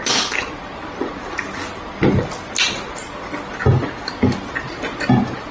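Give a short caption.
Eating sounds: wet chewing and lip smacks as soft eba and spinach soup are eaten by hand, with scattered sharp smacks and soft low thuds.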